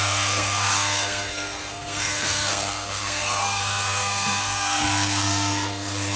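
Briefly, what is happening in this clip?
Corded electric hair clippers buzzing steadily, the loudness and hiss swelling and dipping as the blades are pushed through short hair.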